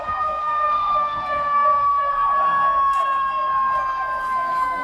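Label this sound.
siren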